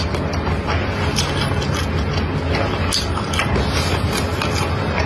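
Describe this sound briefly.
A person eating black glutinous corn on the cob: biting and chewing.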